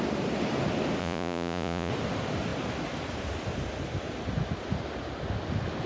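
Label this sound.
sea waves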